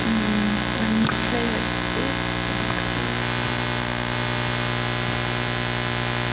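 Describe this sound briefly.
Steady electrical mains hum on the sound system.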